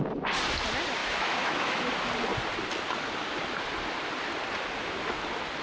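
Steady rush of a waterfall's falling water, cutting in abruptly just after the start, with faint voices under it.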